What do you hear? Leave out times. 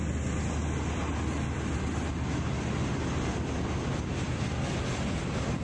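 Freight train of hoppers, tank cars and boxcars rolling past close by, with a steady rumble and the clickety-clack of wheels on the rails.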